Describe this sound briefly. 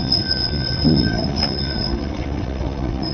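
Loaded truck rolling down a ferry's steel loading ramp onto metal dock grating: engine rumble under thin, steady high-pitched squealing.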